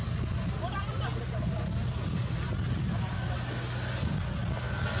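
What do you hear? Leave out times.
Off-road 4x4 jeep engine running steadily under load, with crowd voices and shouts over it.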